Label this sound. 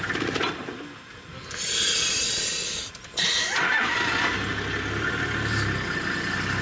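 vehicle engine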